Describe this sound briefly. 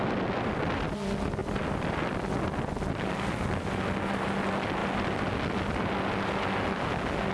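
Multirotor drone's motors and propellers buzzing steadily at one pitch, picked up loud and close by the drone's onboard camera.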